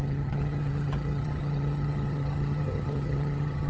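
A vehicle engine idling with a steady low hum, over street noise.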